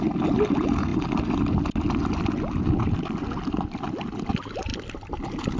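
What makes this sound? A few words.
water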